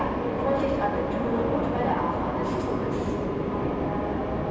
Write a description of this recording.
The recording starts with a walk through a tunnel that connects the platforms. A man whistles to signal that I should move aside for the proper physical distance. He stresses his whistle with a gesture. On platform 9 a train is leaving. Nearly noone boarded. A train to Kiel is announced that I took since November several times at that day. I never made a recording. But the train was always packed. A lot of people were leaving, even more boarding. Today I saw perhaps ten people leaving the train, 15 people boarding, all rather young. The doors of the train are beeping as if this could help to get customers. An anouncement is made that people should take a certain distance to each other. The train to Kiel is leaving with a short delay. The sound of the engine is quite different from older ICEs. A walk through the main hall to a book shop marks the end of this recording.